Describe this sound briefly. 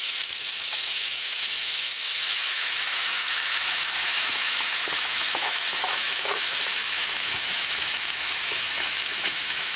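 Chopped onion and celery hitting hot oil in a frying pan.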